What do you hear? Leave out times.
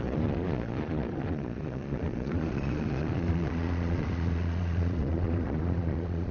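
Duramax 6.6 L LB7 diesel engine of a Chevrolet Silverado dually working under load while pushing snow with a V-plow.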